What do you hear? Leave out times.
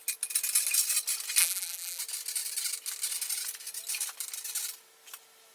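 Hand pallet truck moving a heavy milling machine across a concrete floor: rapid rattling, clicking and scraping over a faint steady hum.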